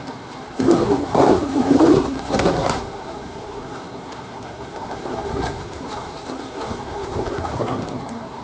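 City pigeons cooing, loudest in a burst about a second in, then softer cooing later on.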